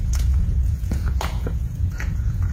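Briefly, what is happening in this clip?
Juvenile woodchuck chewing food close to the microphone: soft, irregular crunching clicks over a low steady hum.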